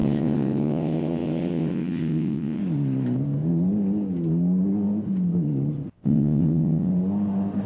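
Rally car engines revving hard, the pitch climbing and falling again and again with throttle and gear changes. The sound drops out briefly twice, just after the start and about six seconds in.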